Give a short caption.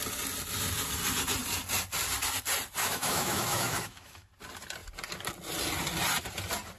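Peel ply being ripped off cured epoxy fibreglass laminate: a long, crackling tearing noise in two pulls.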